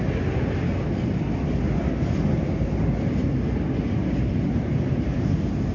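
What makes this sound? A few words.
freight train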